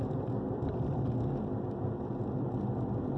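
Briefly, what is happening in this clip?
Steady engine and road noise inside a moving car's cabin, with a continuous low hum.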